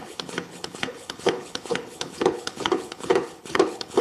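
Hand pump of a cooling-system pressure tester being worked in repeated strokes, each a short rubbing sound with a click. The strokes are pressurising the empty cooling system through the overflow reservoir for a leak test, with the pressure climbing past 5 psi.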